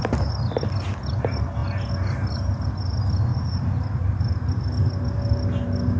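Insect chirping in a steady, evenly pulsing high trill over a low steady rumble, with a few sharp clicks in the first second and a half.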